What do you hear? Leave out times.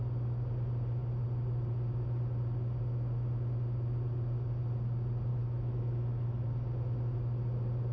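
Steady drone of a Cessna 182T's six-cylinder Lycoming engine and propeller in level cruise, heard inside the cabin, with a deep, even hum and no change in pitch or level.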